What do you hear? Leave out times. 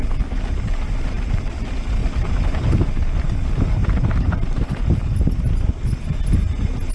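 Wind buffeting the microphone of a camera on a moving mountain bike, mixed with tyres rolling over a rocky dirt trail and the bike rattling over bumps.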